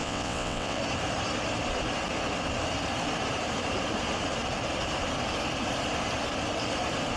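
Stream water rushing steadily over a small rocky cascade.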